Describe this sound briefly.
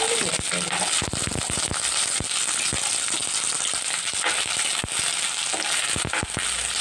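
Shallots sizzling in hot oil in a nonstick kadai, stirred with a spatula that scrapes the pan.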